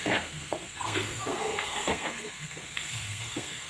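Duck pieces sizzling in a hot wok with sautéed spices: a steady hiss of frying, broken by the scrape and clack of a spatula stirring against the pan now and then.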